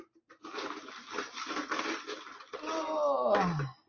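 A loud, dense clatter of hard numbered drawing chips being shaken and rattled in a container for a giveaway draw.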